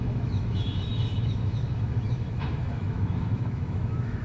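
Small birds chirping for about a second near the start, over a steady low rumble.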